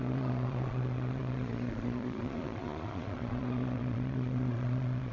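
Steady low mechanical hum, a constant drone over a continuous background noise, with no breaks or sudden sounds.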